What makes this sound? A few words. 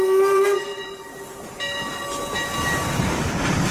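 steam whistle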